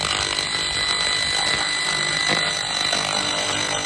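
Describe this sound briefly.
Handheld continuous-wave laser cleaner (2000 W) stripping paint and rust from a steel rudder: a steady high-pitched whine over a constant hiss and fine crackle as the beam burns off the coating.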